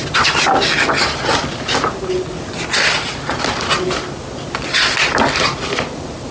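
Pages of a hardcover picture book being opened and turned by hand: a few soft paper rustles and handling noises, the sharpest about three seconds in and about five seconds in.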